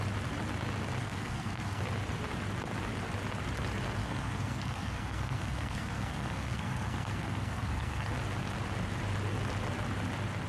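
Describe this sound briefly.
Steady rain falling, an even patter of drops.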